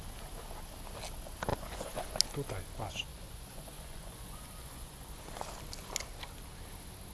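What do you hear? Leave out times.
Footsteps over dry ground and grass.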